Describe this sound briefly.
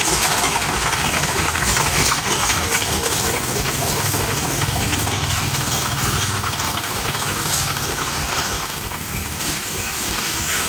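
12 hp single-cylinder stationary diesel engine with twin flywheels running steadily with an even knocking beat, driving a belt-driven water pump.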